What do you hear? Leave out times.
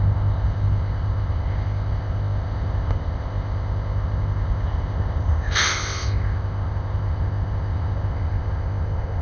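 Several diesel-electric locomotives pulling an arriving freight train slowly past, their engines giving a steady deep rumble.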